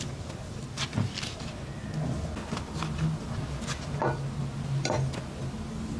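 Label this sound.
slime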